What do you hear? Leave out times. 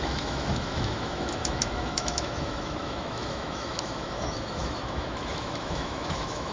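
Electric commuter train running on rails, heard from inside a carriage.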